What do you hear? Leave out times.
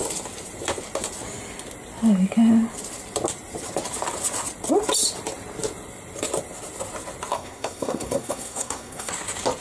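Card and paper being handled on a tabletop while the backing strips are peeled off double-sided tape and a card layer is laid on and pressed down: scattered sharp taps, rustles and crackles.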